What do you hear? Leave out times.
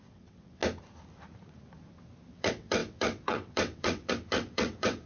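Small hammer tapping a brad into a wooden trim strip.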